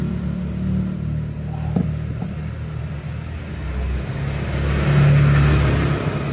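A low rumble that rises and falls, swelling to its loudest about five seconds in, with one short click about one and a half seconds in.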